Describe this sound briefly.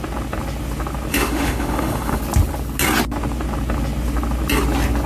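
Drips and light clicks of liquid and ingredients against a cooking pot.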